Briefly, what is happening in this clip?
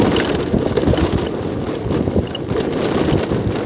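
Wind buffeting the microphone of a camera moving along a dirt road: a loud, continuous low rumble that flutters irregularly.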